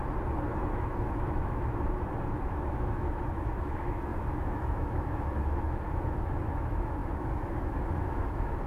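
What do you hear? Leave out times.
Steady road noise of a car being driven: a continuous low rumble of engine and tyres on the road, with no clear changes.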